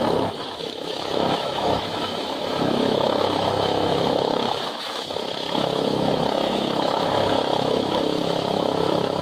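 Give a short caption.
Rescue helicopter hovering, its rotor and turbine running steadily.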